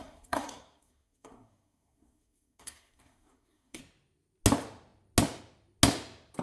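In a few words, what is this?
hammer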